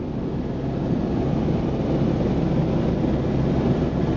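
Helicopter engine and rotor noise heard from inside the cabin: a steady low drone under a rushing, wind-like noise that grows louder over about the first second.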